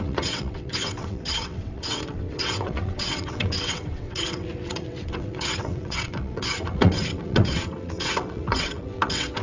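Hand ratchet clicking in short, even swings, about two clicks a second, while tightening the caliper bracket bolts on a truck's steering knuckle. A few clicks near the middle and end are louder.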